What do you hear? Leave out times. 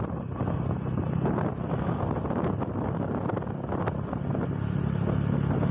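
Motorcycle engine running steadily while riding at an even speed, with wind rushing over the microphone.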